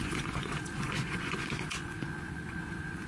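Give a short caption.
Light clicks and rustles of the plastic parts of a toy fairground ride model being handled in gloved hands.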